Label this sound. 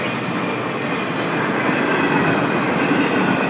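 train horn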